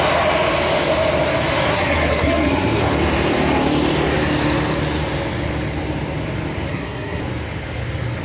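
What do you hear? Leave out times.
Road traffic: a motor vehicle engine running steadily with a low hum and tyre and road noise.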